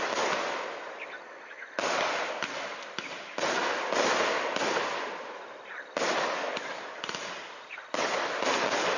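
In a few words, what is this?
firework cake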